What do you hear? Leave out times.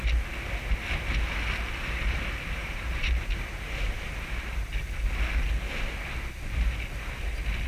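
Wind buffeting an action camera's microphone during a horseback ride, a steady low rumble with hiss, broken by scattered light clicks and knocks.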